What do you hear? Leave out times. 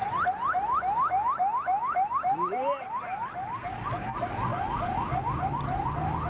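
Police car siren on a fast yelp cycle.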